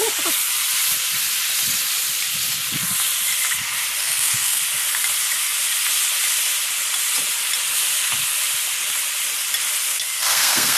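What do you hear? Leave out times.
Beef ribs searing in hot fat in a cast-iron pot over a wood fire: a steady sizzle, with a few faint clicks of a metal utensil turning the meat.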